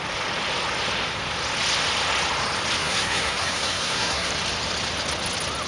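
Cessna 152's four-cylinder Lycoming engine and propeller as the light plane passes low along the runway for landing. The sound swells about one and a half seconds in and holds steady.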